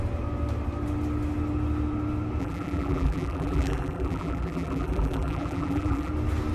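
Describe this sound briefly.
Alexander ALX400 Dennis Trident double-decker bus cruising, heard from the lower deck: its Cummins ISCe diesel engine drones steadily and the rear axle whines at a steady pitch.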